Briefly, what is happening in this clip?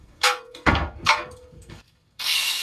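A few sharp clanks, one ringing briefly.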